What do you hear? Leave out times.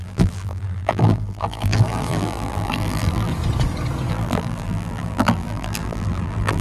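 Power sliding door of a 2011 Chrysler Town & Country minivan opening.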